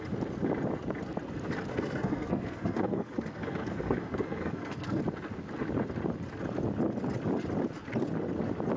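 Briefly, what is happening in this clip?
Dog training cart rolling over a dirt trail behind a running team of Siberian huskies: a steady rumble and rattle with many small clicks, and wind on the microphone.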